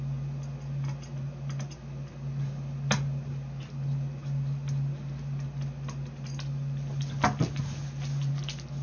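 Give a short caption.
Light scattered clicks and taps of a graphics card's fan shroud, board and metal bracket being handled and lined up for reassembly.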